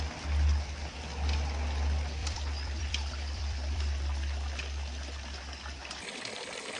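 Water from a village stone fountain's spout splashing steadily into its basin. A low rumble runs under it and stops about six seconds in.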